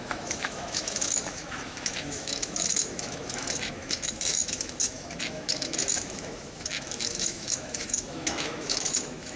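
Poker chips clicking against each other in quick, irregular light clicks.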